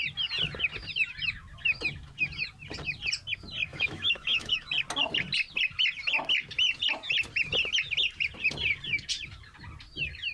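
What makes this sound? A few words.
chicken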